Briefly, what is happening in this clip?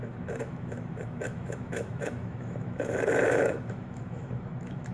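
A person drinking in big gulps.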